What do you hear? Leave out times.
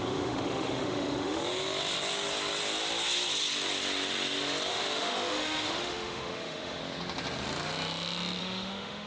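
Loud race car engines idling and revving.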